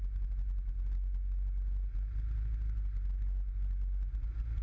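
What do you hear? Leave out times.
PGO 500i off-road buggy's engine running steadily under way, heard on board as a continuous low drone.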